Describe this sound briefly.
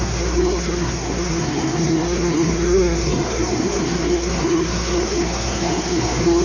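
Amtrak test train of MARC cab cars and Amfleet coaches rolling slowly past a platform in an underground station. The sound is a steady hum and rumble.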